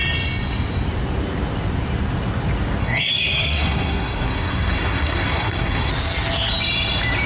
Beech Drive, Rock Creek Park Washington, DC - Birdsong in Rock Creek Park
Birdsong in Rock Creek Park on a Saturday evening after a storm